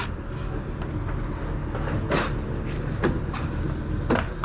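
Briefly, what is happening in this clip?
Bricklayer's trowel scraping mortar and knocking bricks into place, in short sharp taps and rasping scrapes.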